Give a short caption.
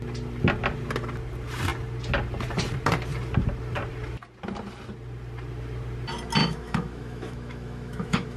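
Boiled sweet potato slices frying in olive oil in a small pan.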